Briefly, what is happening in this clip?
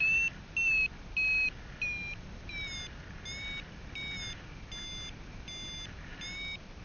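Paragliding variometer beeping in a thermal.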